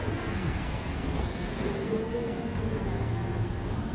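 Street traffic at an intersection: cars driving past on wet pavement, with a steady hiss of tyres on the wet road over a low rumble of wind on the microphone.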